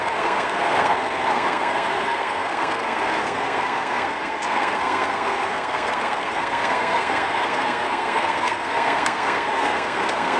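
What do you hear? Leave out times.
Cabin noise of a Eurostar Italia train running at speed: a steady rushing hum inside the passenger carriage.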